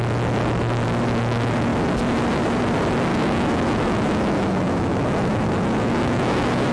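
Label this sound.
model airplane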